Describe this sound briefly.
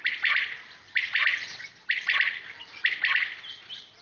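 Many caged quails calling together: runs of short, sharp chirping calls repeated over and over.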